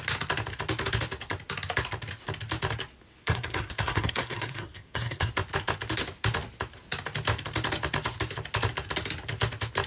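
Fast typing on a computer keyboard: a dense run of key clicks, broken by short pauses about three seconds in and again about six seconds in.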